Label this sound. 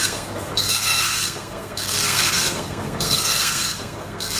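dot-matrix printer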